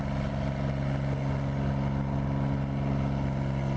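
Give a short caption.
Marion 33-M cable shovel's engine running loud and steady while the shovel works its dipper, the pitch holding constant throughout.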